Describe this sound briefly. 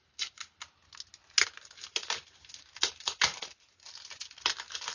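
Clear plastic packaging being torn open and crinkled by hand.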